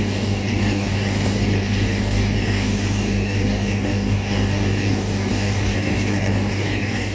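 Steady machine hum: a low drone with an even hiss above it.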